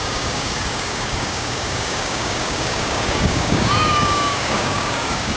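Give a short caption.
Steady rush of surf breaking on a sandy beach.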